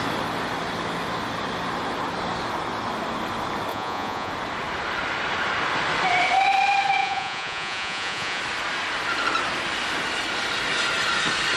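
Steam locomotive whistle, one blast about a second long halfway through, over the steady running noise of a steam tank engine hauling a train of coaches.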